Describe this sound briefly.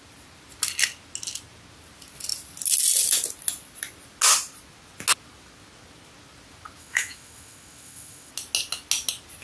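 Hard plastic cases and small toy containers being handled.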